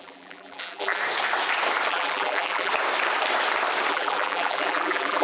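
Audience applauding, starting suddenly about half a second in and then continuing loud and steady.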